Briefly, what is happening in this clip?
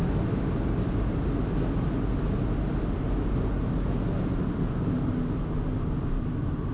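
2024 Audi A3 Sportback with the 1.5 TFSI four-cylinder petrol engine, driving at speed: steady road and wind noise.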